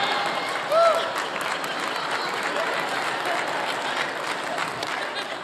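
A large congregation applauding and laughing in a big auditorium, a steady wash of clapping with a few individual voices calling out about a second in.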